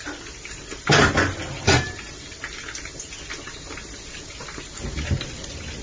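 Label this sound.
kitchen noise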